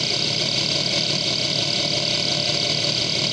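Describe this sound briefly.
Seagate ST9145AG 145 MB hard drive (1994, two platters, four heads) seeking continuously under the hdmotion test: its heads chatter back and forth in a fast, buzzing rhythm over a steady high spindle whine.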